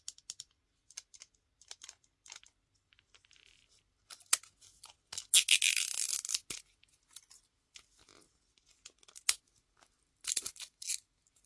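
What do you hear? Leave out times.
Printed plastic wrapper on a Toy Mini Brands capsule ball crinkling and tearing as it is peeled off by hand. It comes in several bursts, with light clicks and scratches on the plastic between them.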